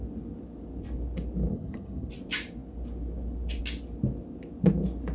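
Diamond painting pen tapping resin drills onto the sticky canvas: a few faint, sharp clicks over a low steady hum.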